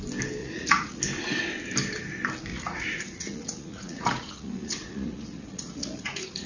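Hands squeezing and turning beef pieces in a glass dish of soy-sauce marinade: faint, irregular wet squelches and drips.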